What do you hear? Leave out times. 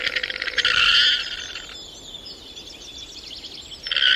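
Llama giving a series of rasping calls made of rapid pulses.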